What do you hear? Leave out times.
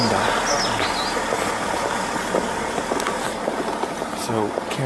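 A car engine idling steadily.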